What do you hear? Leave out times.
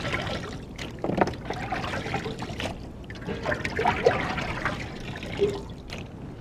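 Water trickling and splashing.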